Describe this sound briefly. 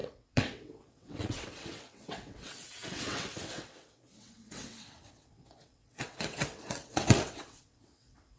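Handling sounds as a metal utility knife is picked up and worked beside a cardboard box.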